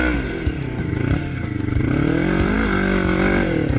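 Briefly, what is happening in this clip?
Yamaha Raptor 350 quad with a swapped-in Honda CB500 engine revving under throttle while riding up and over sand.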